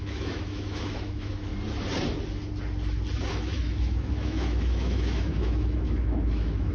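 Electrolux W4250S commercial front-loading washer in its main wash, its drum turning a wet double duvet: a steady low hum and rumble under repeated swishes and sloshes of the water-soaked load.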